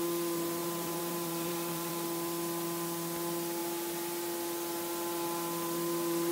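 A steady, unchanging pitched hum with several evenly spaced overtones, which cuts off abruptly at the end.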